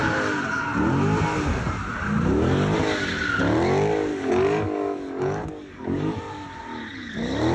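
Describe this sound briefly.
Car doing donuts, its engine revving up and down over and over while the rear tyres spin and skid on the pavement.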